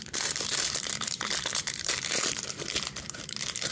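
Thin clear plastic bag crinkling and crackling in the hands as it is opened and a small vinyl mini figure is worked out of it. The crackle runs continuously and drops away at the very end.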